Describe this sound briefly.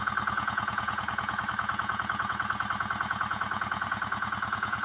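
A steady mechanical drone, like an engine running, with an even, rapid pulse, a low hum and a buzzy upper tone.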